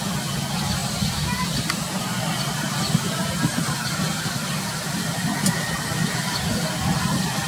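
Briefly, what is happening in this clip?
A steady low outdoor rumble, with faint indistinct voices and a few light clicks.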